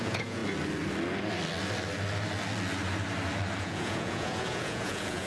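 A full field of 250cc four-stroke motocross bikes revving hard together and accelerating off the start into the first turn: a loud, dense, steady wall of engine noise.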